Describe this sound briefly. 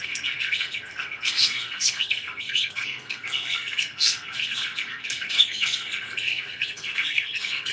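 Budgerigars chattering and chirping continuously, with sharp squawks scattered throughout.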